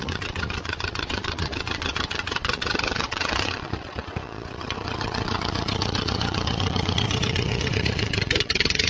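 Allis-Chalmers WD tractor's four-cylinder engine running with steady firing pulses. It dips about halfway, then builds louder before easing off near the end. The engine is tired and badly in need of a tune-up and carburettor work.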